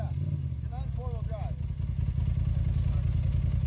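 Polaris RZR side-by-side engine running at low revs, a steady low rumble.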